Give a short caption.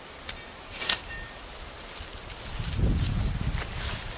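Digging nampi tubers out of the soil by hand and with a makeshift tool: irregular sharp knocks and scrapes, with rustling of the vine's leaves and stems.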